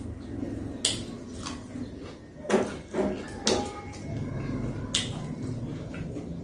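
A person chewing food with mouth clicks and lip smacks, a few sharp ones at irregular intervals, over a low steady hum.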